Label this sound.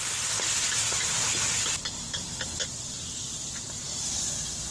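frying food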